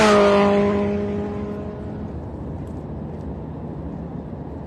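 A motor vehicle passing close by at speed: its engine tone drops sharply in pitch as it goes past, loudest just after the start, then fades away over about two seconds.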